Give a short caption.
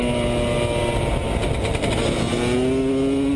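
Husqvarna WR300 two-stroke single-cylinder motorcycle engine at racing speed, heard from on board: it revs up and steps down in pitch at each gear change, again and again, and falls away when slowing for corners, over a steady rush of wind.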